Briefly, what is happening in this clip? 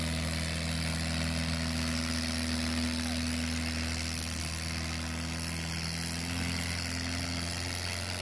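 Mini garden-tractor puller's engine running hard while pulling a weight-transfer sled.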